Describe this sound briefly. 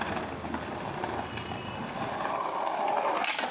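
Skateboard wheels rolling on pavement and concrete, with the sharp clack of the board on tricks a few times.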